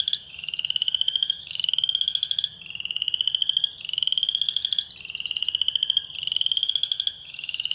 Greentree Pond Spring Peeper, Kirkwood, Missouri, USA - Greentree Pond Spring Peeper
A boisterous spring peeper (chorus frog) in a seasonal pond in Greentree Park.